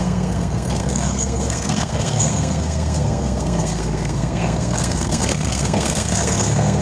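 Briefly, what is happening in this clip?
Inside the cabin of an Irisbus Citelis 10.5 m CNG city bus under way. The natural-gas engine and drivetrain run steadily, their note slowly rising and falling in pitch. Road noise and short clicks and rattles from the cabin fittings come through.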